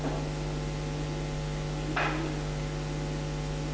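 Steady electrical mains hum with several steady tones layered in it, and a single short faint noise about two seconds in.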